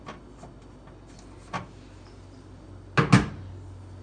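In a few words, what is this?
cutlery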